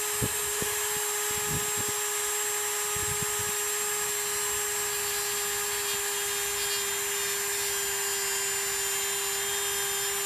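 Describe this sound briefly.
Dremel rotary tool spinning a 540 cutoff wheel at high speed, cutting a slot into a clear plastic GoPro housing: a loud, steady whine.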